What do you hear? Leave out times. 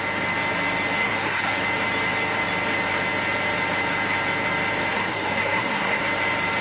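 Metal lathe running steadily with a constant whine while the tool turns the outside diameter of a small cylinder end plate.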